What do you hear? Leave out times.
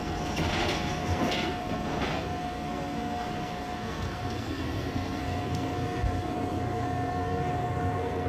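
Airport people-mover tram pulling away from the station and running through a tunnel, heard from inside the car: steady running noise with a whine.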